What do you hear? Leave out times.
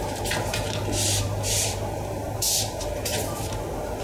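Paper fortune-telling cards being dealt and slid onto a tabletop, a series of short, separate swishes.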